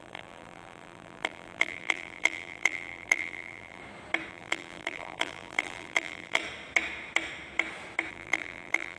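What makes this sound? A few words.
hammer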